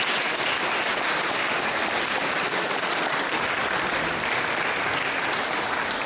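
An audience clapping steadily, a dense even applause.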